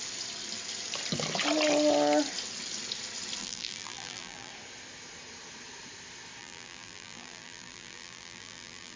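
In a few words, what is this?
pouring water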